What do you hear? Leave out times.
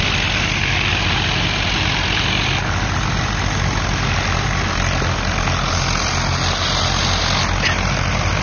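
Diesel engines of 4WD farm tractors running steadily, a loud low engine drone, as the tractors work rotavators through a flooded paddy field.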